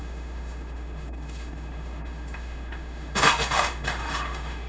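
Hands squeezing water out of blanched spinach, with a brief wet squish about three and a half seconds in, over a steady low electrical hum.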